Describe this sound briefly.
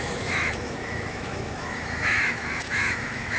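Crows cawing in short, separate calls through most of the stretch.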